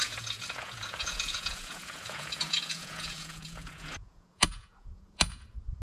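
A gritty, crackling rustle for about five seconds, then three sharp knocks about a second apart, each with a brief high ring.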